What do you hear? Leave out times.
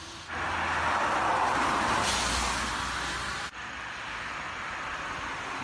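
Outdoor background noise like road traffic.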